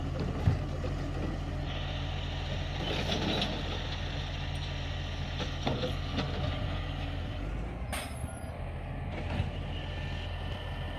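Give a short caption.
Dennis side-loader refuse truck running while its hydraulic arm lifts a recycling wheelie bin and tips it into the hopper. The hydraulics whine in stretches over the steady engine, and there are several sharp bangs as the arm grips, shakes and drops the bin and the lid slams.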